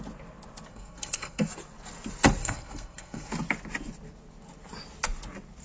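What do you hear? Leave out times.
Scattered, irregular clicks and knocks of hands working inside a car's dashboard cavity, handling a pulled-out metal stereo head unit and its plastic trim and connectors.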